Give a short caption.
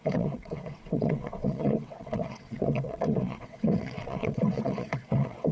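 Water splashing and sloshing against a plastic kayak's hull as it is paddled through small waves, with the paddle blades dipping in, in many uneven splashes.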